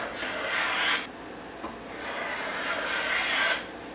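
Stanley No. 130 double-end block plane, its iron set in the bullnose end, taking shavings off the edge of a thin wooden strip held in a vise. Two cutting strokes: the first lasts about a second, the second is longer and stops just before the end.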